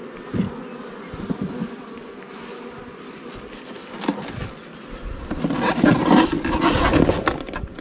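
Honey bees humming over an open hive, a steady low buzz, with a few light knocks as a plastic queen excluder is laid on the frames. About five and a half seconds in, louder scraping and rustling of the hive boxes being handled takes over.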